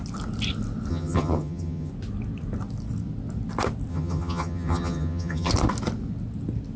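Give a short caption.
Kittens chewing liver.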